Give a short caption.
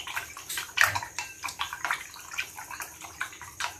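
Chopsticks stirring raw blood in a white ceramic bowl: faint, irregular sloshing of the liquid with light clicks of the chopsticks against the bowl. This is the blood being beaten with water to make tiết canh blood pudding.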